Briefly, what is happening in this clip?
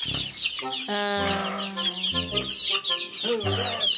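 Chickens clucking in a farmyard, over dense high-pitched chirping that runs throughout.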